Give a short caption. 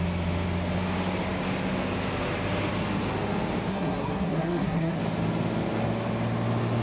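Intercity bus's diesel engine running under way, heard from inside the passenger cabin over steady road noise.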